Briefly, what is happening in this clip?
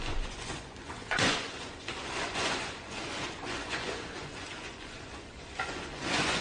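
Plastic packaging sheet rustling and crinkling in irregular bursts as an electric scooter wrapped in it is handled and lifted out of its box.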